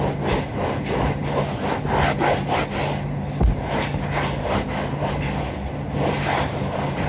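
A cloth rubbing toothpaste into a sofa's upholstery in quick, even back-and-forth strokes, scrubbing dirt out of the discoloured surface. A single sharp knock about three seconds in.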